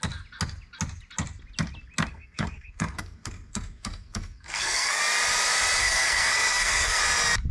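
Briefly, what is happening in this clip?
Hammer blows nailing rough wooden poles together, in quick runs of sharp knocks.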